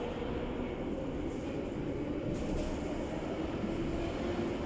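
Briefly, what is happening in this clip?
An 81-717.5M metro train heard from inside the car as it accelerates out of a station and runs through the tunnel. The traction motors give a whine that rises slowly in pitch, over the steady noise of wheels on rail with some clickety-clack.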